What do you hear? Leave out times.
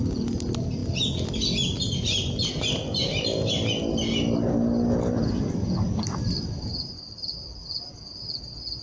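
Outdoor ambience of birds chirping and insects in the trees, with scattered sharp clicks from a burning campfire.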